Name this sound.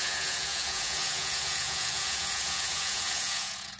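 power tool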